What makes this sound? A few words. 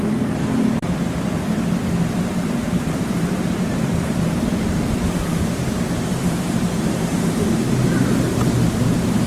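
ambient noise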